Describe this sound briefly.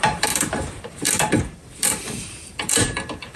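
A ratchet clicking in short, irregular bursts as the adjusting bolt on the A/C belt's tensioner pulley is turned to tighten the belt.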